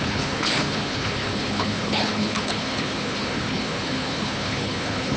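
Steady hum of a fan, with a few light clicks and short scrapes in the first three seconds.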